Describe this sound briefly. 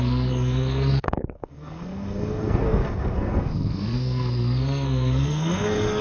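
Race jet ski's two-stroke engine revving hard, its pitch climbing and holding, with water spray hissing.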